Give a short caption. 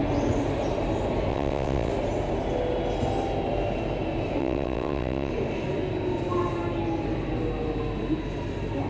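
C751A metro train heard from inside the car: steady rail running noise under the whine of its Toshiba IGBT-VVVF traction inverter and motors.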